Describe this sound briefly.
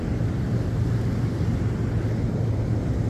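Rushing water of a high river churning white through a current seam, a steady hiss.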